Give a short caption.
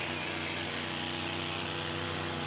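A mud-bog pickup truck's engine revving hard, its pitch climbing and dropping several times.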